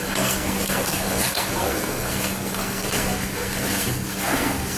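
A spoon stirring dry glutinous rice flour in a bowl: faint scraping with a couple of light clicks against the bowl, about half a second and one and a half seconds in, over a steady low hum.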